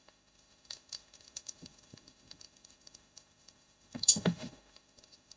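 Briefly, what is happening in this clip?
Least weasel kits feeding on raw meat from a plastic tray: scattered soft clicks, smacking and scrabbling.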